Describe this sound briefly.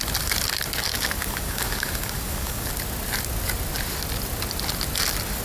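A small plastic bag rustling and crinkling in the hands, in scattered spells of crackle, over a steady low rumble.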